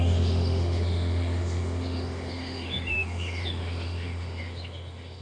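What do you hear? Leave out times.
Birdsong, many short chirps and twitters, over a low steady drone.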